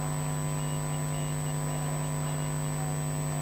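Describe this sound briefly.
Steady electrical hum with a faint high-pitched whine above it, unchanging throughout: background hum in the broadcast audio with no narration over it.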